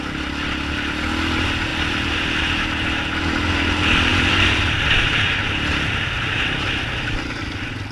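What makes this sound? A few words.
ATV engine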